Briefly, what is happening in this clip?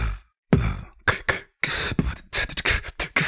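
A man beatboxing into a microphone.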